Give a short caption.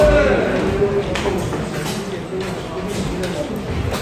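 Voices calling out and talking, echoing in a large hall, with scattered short thuds of gloved punches landing and boxers' feet on the ring canvas.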